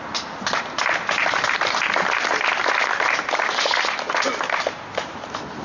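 Audience applauding: clapping starts within the first second, holds for a few seconds and thins to a few scattered claps near the end.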